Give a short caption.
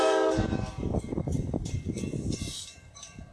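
Kansas City Southern diesel locomotives' air horn sounding three blasts.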